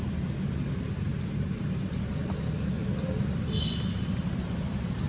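Steady low outdoor rumble, with a brief high chirp about three and a half seconds in.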